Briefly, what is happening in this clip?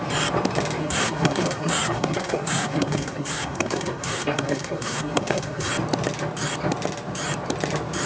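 Sheldon 12-inch metal shaper cutting gummy steel: the ram strokes back and forth at a steady pace, with a sharp click on every stroke over the continuous hum of its motor and gearing.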